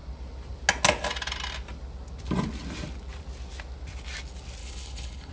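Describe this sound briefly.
Metal coins set down on a wooden table.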